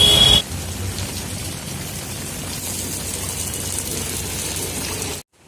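A high steady tone over loud street noise cuts off about half a second in. Then heavy rain falls steadily on a flooded pavement, and near the end it gives way to quiet indoor room tone.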